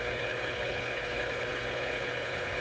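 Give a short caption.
Heat gun running with a steady whir and hum, blowing hot air to soften a tobacco pipe stem's tenon so it can be stretched.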